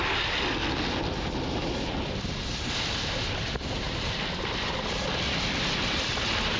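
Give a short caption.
Snowboard sliding and carving on hard, icy groomed snow: a steady, loud scraping rush of the base and edges over the snow, mixed with wind on the board-mounted camera's microphone.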